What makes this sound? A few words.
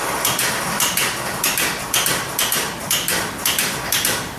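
diesel generator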